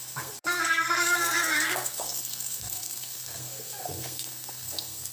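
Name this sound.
frying oil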